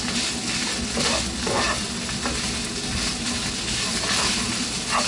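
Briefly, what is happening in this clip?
Rice frying in a frying pan on a gas stove, with a steady sizzle, while a spatula scrapes and taps against the pan as the rice is stirred and turned. A few sharper knocks of the spatula on the pan stand out.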